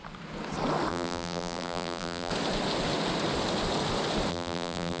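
Heavy rain spattering on the surface of a swollen river, mixed with the rush of the flowing water: a steady hiss with scattered drop ticks. It fades in over about the first second.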